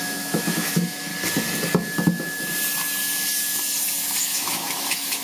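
Henry vacuum cleaner running with a steady motor whine as its hose sucks limescale deposits out of a hot water cylinder's immersion heater opening. Scattered clicks and rattles come as bits of scale are drawn up the hose.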